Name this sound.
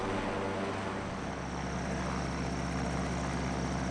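turboprop aircraft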